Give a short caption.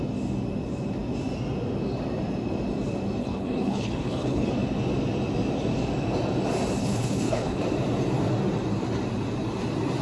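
R142 subway train running through a tunnel: a continuous loud rumble of steel wheels on rail.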